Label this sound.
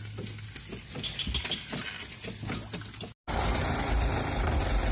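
truck engine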